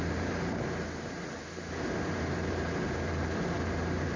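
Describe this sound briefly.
Twin 7.4-litre MerCruiser V8 gasoline inboard engines of a cruiser running at speed: a loud, steady drone with a throbbing low beat, over the rush of wind and water past the hull.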